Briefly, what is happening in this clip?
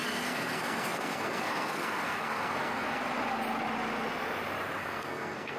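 Road traffic.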